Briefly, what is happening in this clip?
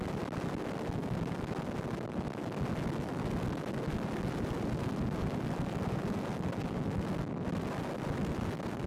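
Cigarette-type offshore powerboat running at speed: a loud, steady rush of wind buffeting the microphone over the engine and hull noise.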